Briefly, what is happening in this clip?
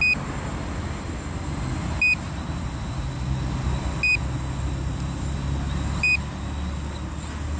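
A small drone's motors and propellers running steadily, heard through its own onboard camera.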